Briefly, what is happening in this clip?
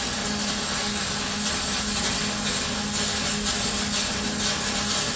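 Robotic MIG welding torch arc crackling and hissing as it lays a weld bead on a steel tractor frame.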